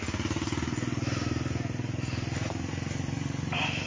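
An engine running steadily at a low, even pitch, with a fine regular pulse. A short higher sound briefly joins it near the end.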